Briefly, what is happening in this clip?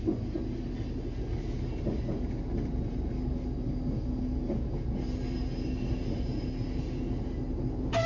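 RA2 diesel train under way, heard from inside the driver's cab: steady engine and wheel noise.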